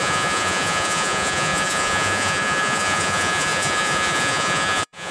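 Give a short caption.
Vertical ring-die pellet mill running under load, pressing spent mushroom substrate into pellets: a steady loud mechanical drone with a high, even whine on top.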